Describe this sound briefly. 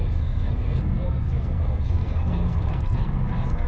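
BMW 530d's straight-six turbodiesel engine pulling hard, heard from inside the cabin over road and tyre noise; the engine note rises and falls repeatedly with throttle and gear changes.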